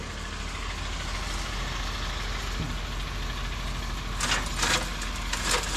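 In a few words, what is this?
scrap metal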